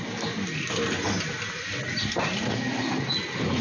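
A motor vehicle running close by, with a few sharp knocks.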